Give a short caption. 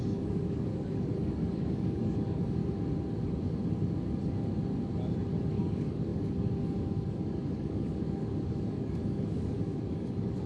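Steady cabin noise inside an Airbus A320 on its approach: the engines' even drone with a constant hum, under rushing airflow.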